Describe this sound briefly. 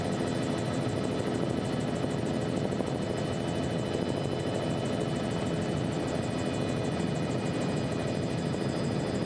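Helicopter in flight, heard from aboard: a steady, unchanging engine and rotor noise with several steady high whines layered over it.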